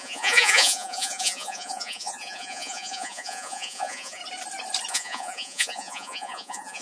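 Wet feathers being pulled by hand from a scalded chicken: faint wet ticking and dripping over a steady hum, with a short voice-like sound about half a second in.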